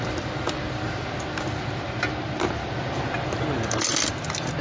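Metal clinks and the rattle of steel chain links as an opened chain block's load chain and parts are handled, a few scattered clicks and then a louder jangle about four seconds in. A steady low hum runs underneath.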